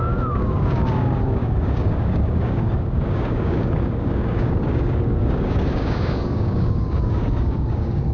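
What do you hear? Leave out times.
Siren wailing in repeated rising and falling sweeps over the steady noise of a motorcycle riding at speed.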